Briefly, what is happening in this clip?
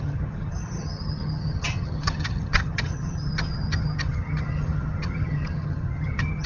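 Birds at a feeder.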